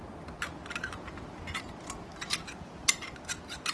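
Small stainless-steel adaptor parts being handled: scattered faint clicks and light scrapes of metal as a silicone washer is fitted onto the threaded coupler, the sharpest click about three seconds in.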